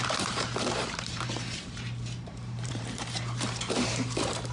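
Thin plastic bag rustling and crinkling in irregular bursts as a hand rummages through the wrapped candy inside, busiest at first and again near the end. A low steady hum runs underneath.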